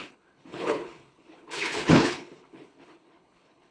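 Cardboard scraping and rustling as a boxed model kit is pulled out of a cardboard shipping box, in a few short bursts, with a thump about two seconds in.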